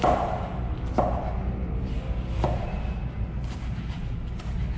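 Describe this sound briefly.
Knife dicing red onion on a plastic cutting board.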